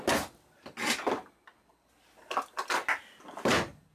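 Rummaging in a kitchen utensil drawer: four or so sudden clatters of utensils knocking together and the drawer sliding, the loudest about three and a half seconds in.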